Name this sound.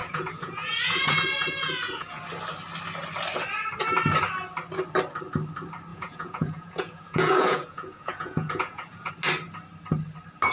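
cooking pan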